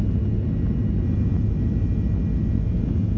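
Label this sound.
jet airliner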